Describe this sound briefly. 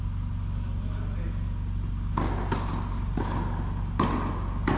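Steady low hum of a large indoor tennis hall.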